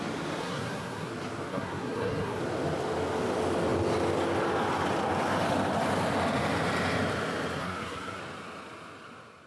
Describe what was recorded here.
Recordist: Liviu Ispas, Description: On a bench in front of the Healthcare Center on a sunny day. People, bikes, cars, motorcycles. Busy traffic and people talking. Recorded with ZOOM H2N Handy Recorder.